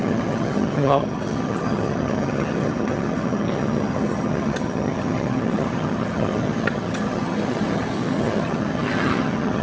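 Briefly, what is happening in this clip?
Steady machine hum holding several even tones, under which a man quietly chews a mouthful of pizza.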